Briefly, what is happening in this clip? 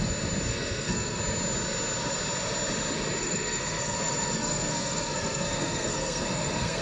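Gas turbine (turboshaft) engine running steadily with a high whine over a rush of air.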